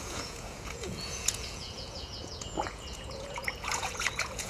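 Water splashing and trickling in the shallows as a tench is released at the lake's edge, growing busier in the second half. A bird sings a quick run of repeated falling notes about one and a half seconds in.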